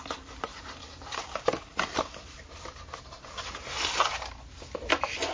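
Paperboard packaging being handled and opened: scattered taps, scrapes and rustles of cardboard, with a longer sliding scrape about three and a half seconds in as the inner tray is drawn out of the box.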